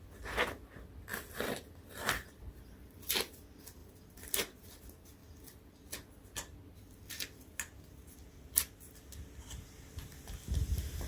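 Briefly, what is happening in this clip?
Dry, thin Iranian flatbread being torn by hand into small pieces over a bowl of abgoosht broth: a run of short, irregular crackling tears.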